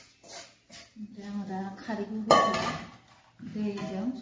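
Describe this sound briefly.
A woman talking while a metal bowl and cooking pot clink and scrape against each other.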